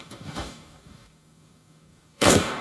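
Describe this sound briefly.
A 5.56 AR-15 rifle shot.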